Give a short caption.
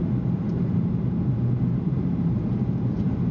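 Steady cabin noise inside a Boeing 737-800 on approach with flaps extended: the rush of air and the low drone of its CFM56-7B turbofans, with a steady low hum and a fainter higher tone underneath.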